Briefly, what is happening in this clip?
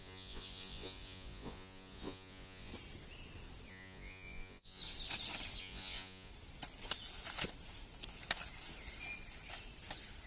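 Hand saw cutting through a wooden branch in quick, even strokes.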